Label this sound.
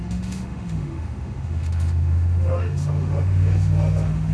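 car engine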